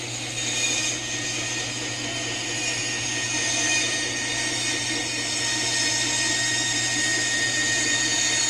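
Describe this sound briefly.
WEN 10-inch bandsaw with a 3.5 amp motor running steadily, its blade cutting a sliver off a block of wood: a constant motor hum under the rasp of the cut.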